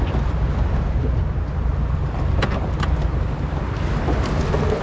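Small fishing boat's engine running steadily, with wind on the microphone and a few light knocks about two seconds in.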